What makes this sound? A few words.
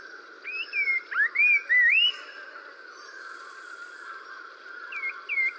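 bird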